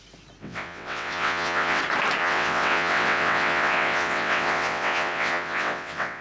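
Audience applauding, starting about half a second in, swelling and then dying away near the end.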